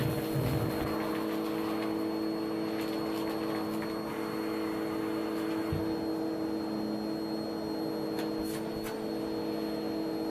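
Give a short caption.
Vacuum cleaner motor running steadily through a hose.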